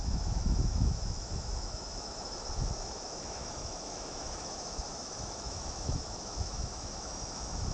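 Insects chirring steadily in an even, high-pitched drone, with wind buffeting the microphone in gusts, strongest at the start and near the end.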